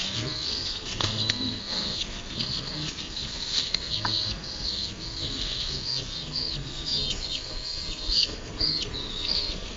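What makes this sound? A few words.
chicken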